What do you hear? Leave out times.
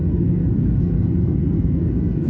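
Steady cabin noise of a Boeing 737-800 in flight, heard from a window seat over the wing: a loud, even low rumble of its CFM56-7B engines and the airflow.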